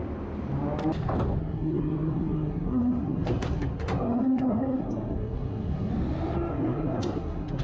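Sharp clicks and knocks of plastic and metal parts being handled as the bottom cap is worked off a milking parlor's vacuum take-off cylinder, over a steady barn hum. Cows moo a few times in the background.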